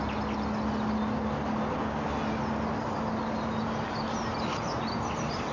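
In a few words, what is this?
outdoor ambience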